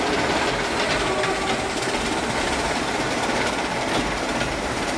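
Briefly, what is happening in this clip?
Heritage diesel-hauled passenger train rolling across a steel girder railway bridge, a steady clatter of wheels on the rails.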